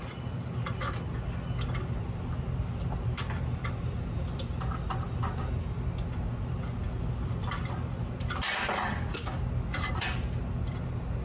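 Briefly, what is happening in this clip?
Light metallic clicks and clinks of a screwdriver and small metal parts at an electric motor's wiring box.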